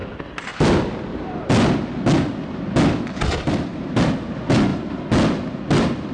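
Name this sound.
fireworks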